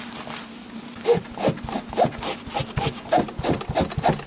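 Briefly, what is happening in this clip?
A cloth rubbing and scraping over a small electric motor rotor handled in gloved hands, with scattered clicks.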